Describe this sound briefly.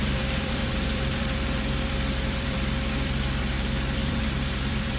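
Kioti CK4010hst tractor's diesel engine running steadily under load at PTO speed, driving a 12-foot Titan 1912 flexwing rotary cutter through thick grass. A steady drone with a constant whine over it.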